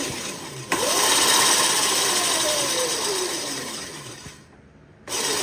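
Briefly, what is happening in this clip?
Electric scooter's 36 V 800 W motor, overvolted on 48 V, spinning the rear wheel through its chain drive under twist-throttle bursts.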